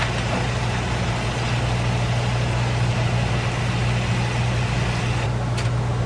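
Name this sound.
spoon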